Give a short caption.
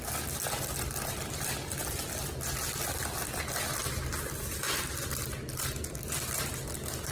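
Candy packaging being handled and opened.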